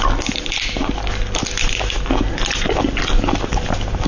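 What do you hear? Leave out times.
A person biting, peeling and chewing shell-on marinated shrimp. The shells crack in many quick, irregular crunches.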